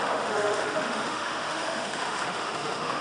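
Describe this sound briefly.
Model trains running on a layout: a steady whirring, rattling noise with a faint wavering hum.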